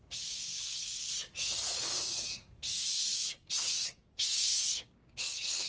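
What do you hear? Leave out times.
A young girl hissing "shh" over and over, about ten sharp bursts of different lengths with short gaps between them.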